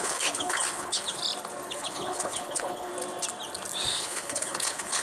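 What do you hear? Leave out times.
Domestic pigeons flapping their wings as they take off and move about, with many short sharp clicks and a few brief chirps.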